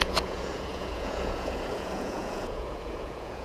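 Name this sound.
river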